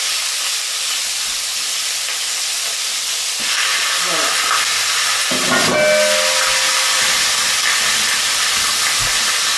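Chicken pieces frying in olive oil in a frying pan, a steady sizzle. About five and a half seconds in, a metallic clank rings briefly.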